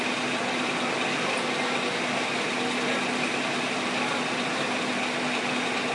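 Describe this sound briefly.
Fire truck diesel engines running steadily, a continuous drone with one held low hum under a steady rushing noise.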